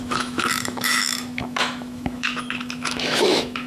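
A spare spool being fitted onto a spinning reel by hand: scattered small clicks, with a brief ratcheting rattle about a second in and another near the end.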